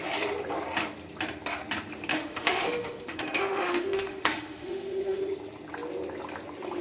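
Metal ladle stirring curry in a metal kadai. It clinks and scrapes against the pan again and again as it moves through the thin, liquid gravy.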